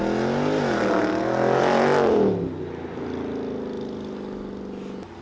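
Nissan 370Z's V6 revving hard as the car accelerates past: the pitch climbs, dips at a gear change about a second in, then climbs again to its loudest. After about three seconds a Dodge Charger's V8 takes over with a steady engine note as it pulls away, breaking off sharply near the end.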